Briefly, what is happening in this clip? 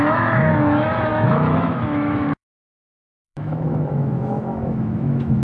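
Off-road race vehicles' engines running at speed as they pass, the engine note rising and falling again and again with revving and gear changes.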